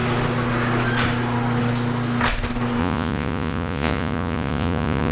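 Electric garage door opener running, its motor humming steadily as it raises a sectional garage door, with three sharp clunks from the door as it travels up.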